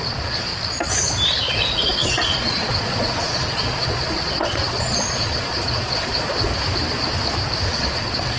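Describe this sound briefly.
Steady high-pitched insect drone with scattered bird chirps.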